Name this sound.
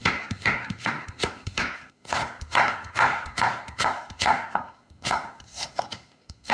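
knife chopping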